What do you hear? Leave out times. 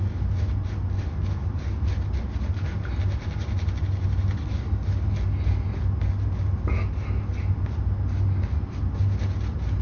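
Kent BLK2 badger shaving brush scrubbing lather into the beard in rapid scratchy strokes, over a steady low hum.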